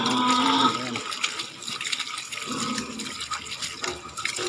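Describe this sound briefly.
Water running from a faucet and splashing into plastic containers as a chicken drinker is rinsed out and a jug is filled.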